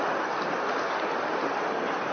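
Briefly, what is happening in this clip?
Steady rushing water like a flowing stream.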